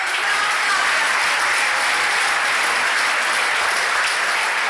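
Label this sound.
applause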